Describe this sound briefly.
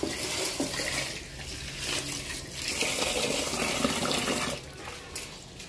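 Water running and splashing into an aluminium pot of raw rice at a steel kitchen sink as a hand swirls the grains to wash them, with the pot clanking against the sink.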